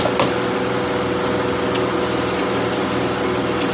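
A few light knocks and taps of things being handled and set down on a bookshelf, three quick ones at the start and single ones about halfway and near the end, over a steady low room hum.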